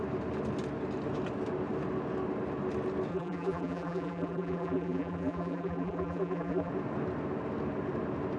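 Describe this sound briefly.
Cummins ISM diesel engine of an MCI D4500CL coach running steadily at freeway cruising speed, heard from inside the bus over road and tyre noise. The engine note holds an even pitch throughout.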